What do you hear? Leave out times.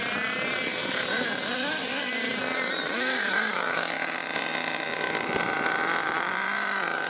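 Several radio-controlled nitro monster trucks' small glow engines buzzing and revving, their pitch rising and falling.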